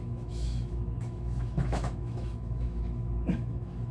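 Rummaging through a cupboard: a few scattered knocks and rustles of things being handled, the sharpest about two seconds in, over a steady low hum.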